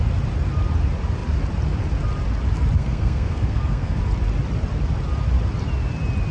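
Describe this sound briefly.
Riverside ambience: a steady low rumble under an even wash of flowing shallow river water.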